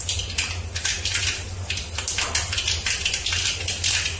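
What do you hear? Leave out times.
Mustard seeds spluttering in hot oil in a steel kadai.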